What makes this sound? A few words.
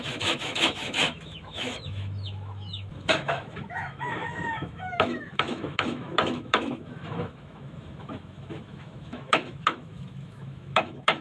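hand saw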